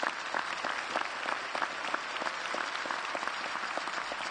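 Audience applauding: dense, steady clapping with individual sharp claps standing out.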